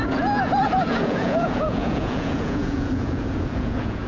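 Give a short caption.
Roller coaster ride from on board: loud wind buffeting on the microphone and rumbling from the train, with riders yelling and whooping at intervals.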